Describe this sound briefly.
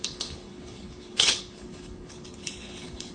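Wrapping paper crinkling and rustling in short, scattered bursts as a wrapped gift box is opened by hand.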